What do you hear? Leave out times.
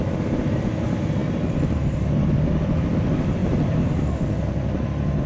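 On-board sound of a 2009 NABI 40-SFW transit bus with a Caterpillar C13 ACERT diesel engine and a ZF Ecomat six-speed automatic transmission, running on the road.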